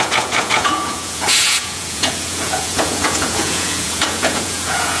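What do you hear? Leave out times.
Semi-automatic multicore cable connector housing inserting machine running through its cycle: a steady hiss with short louder bursts of hissing.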